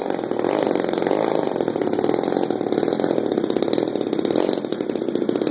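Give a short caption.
MLD 35 single-cylinder two-stroke gasoline engine of a radio-controlled model plane running during its break-in, with the throttle opened and closed several times as the plane taxis.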